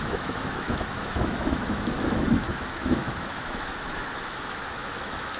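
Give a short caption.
Heavy rain falling steadily on a brick-paved driveway, loud and even.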